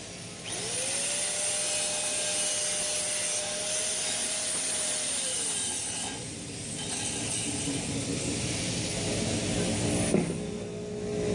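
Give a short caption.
Angle grinder grinding steel, its motor whine repeatedly sagging in pitch and recovering as it is worked against the metal, with a few brief letups between passes.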